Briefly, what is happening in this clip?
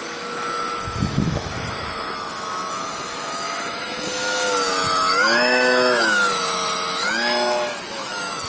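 Grayson Hobby GH2217-09 brushless electric motor and 10x5 propeller of a foam-board RC plane whining in flight, its pitch sweeping up and down and its loudness swelling several times as the plane manoeuvres. A steady high-pitched tone runs under it.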